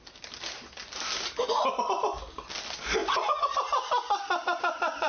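A man and a woman bursting into loud laughter about one and a half seconds in, a fast run of repeated ha-ha pulses that grows louder about three seconds in.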